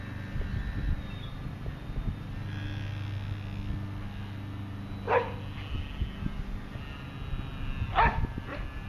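A dog barks twice: one sharp bark about five seconds in, and another near the end with a quick second yelp after it. Underneath runs the faint, steady high whine of a small electric RC plane motor and wind rumble on the microphone.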